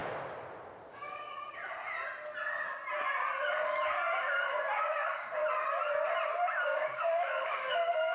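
A pack of rabbit beagles in full cry, many hounds baying and bawling together from about half a second in. The echo of a gunshot fades at the start, and another shot goes off right at the end.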